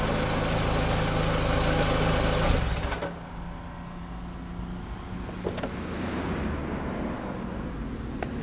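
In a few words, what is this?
car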